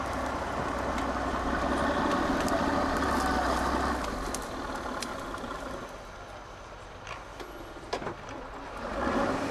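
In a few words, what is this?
truck engine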